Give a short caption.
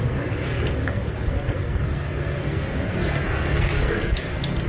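A Traxxas TRX-6 radio-controlled rock crawler driving, with its electric motor and drivetrain running over a steady low rumble.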